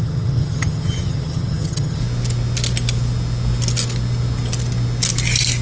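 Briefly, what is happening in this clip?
Light metallic clicks and rattles from handling a brass surface bolt and a steel tape measure, a few scattered taps as the tape is laid along the bolt, over a steady low electrical hum.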